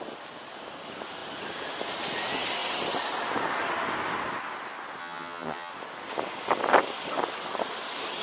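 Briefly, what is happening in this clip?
City street traffic heard from the roof of a car waiting at an intersection.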